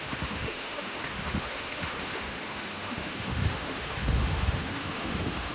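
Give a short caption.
Small fountain jets bubbling up through a shallow pool, a steady splashing and trickle of water.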